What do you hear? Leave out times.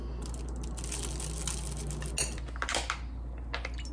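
Kitchen food-handling sounds: a spoon scraping shell off a boiled egg with light clicks and plastic rustling.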